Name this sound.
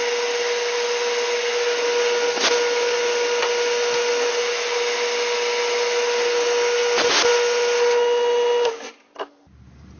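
lathe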